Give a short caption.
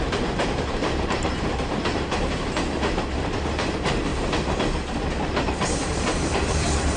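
Blue diesel passenger train passing close by: a steady low rumble.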